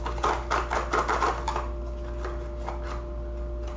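A small cardboard perfume box being worked open by hand, with quick clicks and scrapes as a tightly fitting bottle is pulled out, bunched in the first two seconds and then one more click midway.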